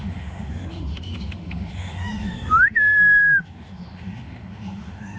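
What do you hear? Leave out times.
A flock of gamefowl (pullets and roosters) calling: scattered clucks and crowing over a steady low hum.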